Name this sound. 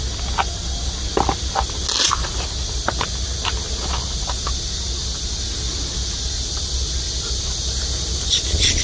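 file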